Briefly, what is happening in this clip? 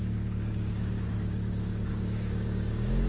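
BMW E46 318i's four-cylinder petrol engine idling, heard from inside the cabin.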